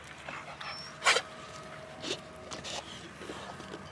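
American bully dogs playing in a yard, with one short, sharp dog vocalization about a second in and a few fainter short sounds after it.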